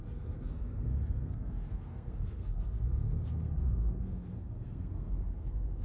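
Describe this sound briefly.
Car driving along, heard from inside the cabin: a steady low rumble of road and engine noise.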